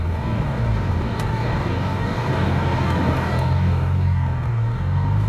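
BMW M3's engine running at low revs as the car rolls up to a stop sign. Its note rises near the end as the car pulls away and turns onto the road.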